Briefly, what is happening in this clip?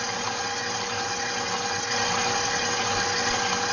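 Electric stand mixers running steadily as they beat cake batter and whip a white mixture: a KitchenAid Professional stand mixer and a larger commercial planetary food mixer. It is a continuous motor hum with a steady whine, and its pitch and brightness change a few times.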